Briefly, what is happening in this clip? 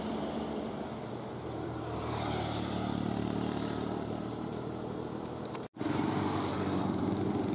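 Road traffic passing close by: the diesel engine of a coach bus and the engines of motorcycles going past, one after another.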